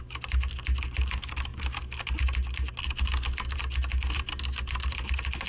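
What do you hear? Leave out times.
Mechanical computer keyboard being typed on fast and without pause, a dense run of key clicks over a steady low hum.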